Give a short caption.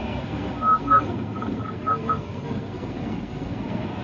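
Cat D6K LGP bulldozer's diesel engine running steadily, with short high beeps from its reversing alarm.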